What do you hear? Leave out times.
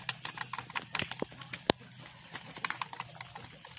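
Chickens pecking feed from a split-bamboo trough: rapid, irregular sharp taps of beaks on bamboo and hard ground.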